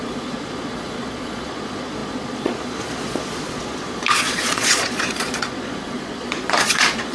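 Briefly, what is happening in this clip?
Steady low room hum.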